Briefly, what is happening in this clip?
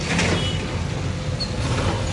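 JCB backhoe loader's diesel engine running steadily while it demolishes a shop front, with scattered clanks and crashes of breaking masonry and sheet metal.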